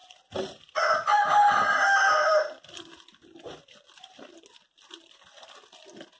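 A rooster crows once, loudly, for about two seconds starting about half a second in. Under it, a tap runs onto vegetables being scrubbed by hand in a steel sink.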